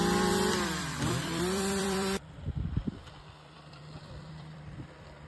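Engine running at high revs, its pitch dropping about a second in and climbing back as if under load. It cuts off abruptly about two seconds in, leaving a few knocks and a faint low hum.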